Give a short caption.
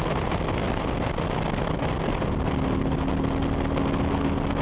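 Harley-Davidson touring motorcycle at highway cruising speed: a steady rush of wind over the microphone with the V-twin engine running underneath.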